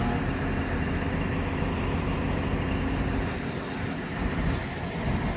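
Engine of a truck-mounted mobile crane running steadily, a low even hum that eases slightly for a second or so past the middle.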